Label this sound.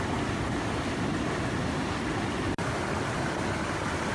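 stream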